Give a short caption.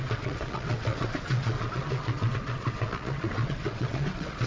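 Pedal boat under way: its pedal-driven paddle wheel churns the water with a steady low hum and a dense, rapid clatter that runs on unbroken.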